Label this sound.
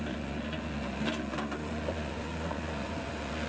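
skid steer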